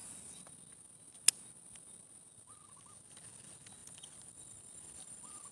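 Insects buzzing steadily at a high pitch in swampy grassland, with one sharp click a little over a second in and two short, faint warbling calls, one in the middle and one near the end.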